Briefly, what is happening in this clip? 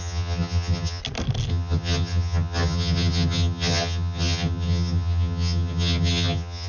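Irregular clicks and light metallic clinks of hand tools, with a wrench working on the steering-wheel retaining nut.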